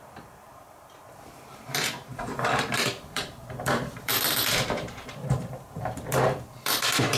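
K'nex plastic rods and connectors clicking and clattering as pieces are handled and unclipped from the model, in quick runs of sharp clicks starting about two seconds in.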